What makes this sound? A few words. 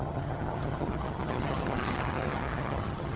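wind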